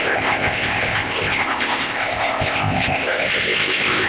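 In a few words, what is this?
fountain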